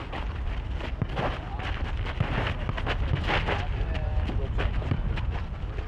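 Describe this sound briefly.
A futnet ball being kicked and headed back and forth and bouncing on the hard court during a rally.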